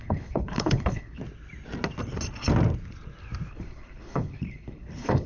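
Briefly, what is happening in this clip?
Hand work on a mobile home's metal gutter and trim: irregular knocks and clicks with scraping between them.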